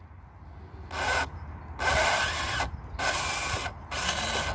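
FTX Outback Fury RC crawler's drivetrain run in four short bursts, each a gritty rasp with a steady whine through it. It is the sound of its noisy metal-geared gearbox after a day of abuse in mud and water.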